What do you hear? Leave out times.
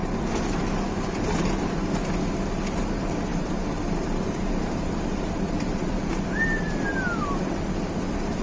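Truck engine running with tyre and road noise, heard from inside the cab while driving.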